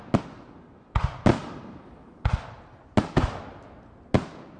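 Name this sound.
fireworks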